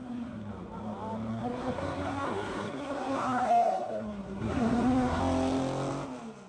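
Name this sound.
car engine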